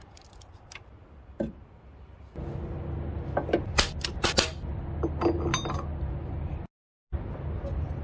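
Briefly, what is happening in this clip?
Metal tools clinking and clicking against the engine mount's bolts and bracket.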